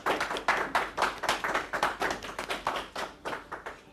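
A small group of people clapping, quick overlapping hand claps that die away near the end.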